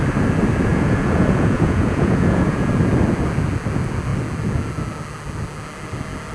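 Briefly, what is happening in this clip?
Wind rushing over the microphone on a moving motorcycle, with the Suzuki SFV650 Gladius's 645 cc V-twin engine running underneath.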